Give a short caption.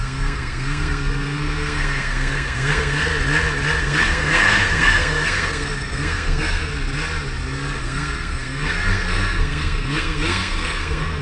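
Polaris Pro RMK Axys snowmobile's two-stroke engine running through deep snow, its pitch rising and falling as the throttle is worked.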